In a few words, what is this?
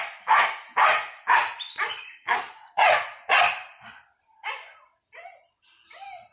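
dog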